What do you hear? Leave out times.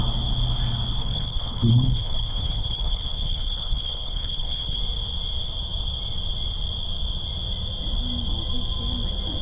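Crickets chirping in a steady, unbroken high-pitched chorus at night, with a faint low rumble underneath.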